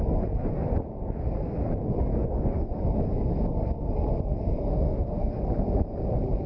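Wind buffeting the camera's microphone as the rider moves along on an off-road Segway, a steady low rumbling noise.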